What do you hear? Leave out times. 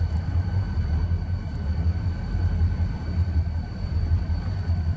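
BNSF diesel freight locomotives running with a steady deep rumble as the train moves slowly past.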